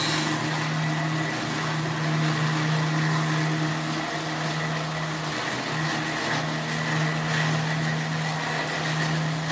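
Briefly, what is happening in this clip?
Steady hum of a belt-driven meat bowl cutter's electric motor running, a low drone that weakens briefly now and then.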